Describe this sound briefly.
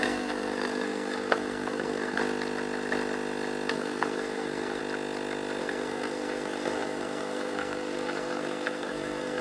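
De'Longhi Magnifica bean-to-cup machine brewing two coffees: its pump runs with a steady hum.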